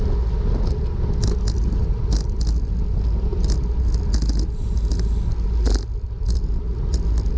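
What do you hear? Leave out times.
Wind buffeting the microphone of a GoPro on a racing bicycle at speed: a loud, steady rumble, with scattered sharp clicks and ticks.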